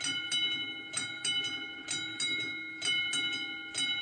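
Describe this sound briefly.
AŽD 71 level-crossing warning bell ringing in fast, evenly spaced strokes, each stroke ringing out before the next. It is the sign that the crossing is closed for an approaching train.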